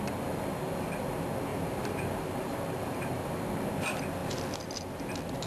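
Small clicks from an airsoft pistol's trigger-mechanism housing being handled and probed with a small screwdriver: one sharp click about three and a half seconds in, then a quick run of lighter clicks. Underneath are a steady background hum and a faint tick about once a second.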